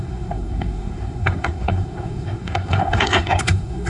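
Small metallic clicks and taps from an angle grinder's flange lock nut being threaded by hand onto the spindle over a cutting disc, with a quick cluster of rattling clicks about three seconds in.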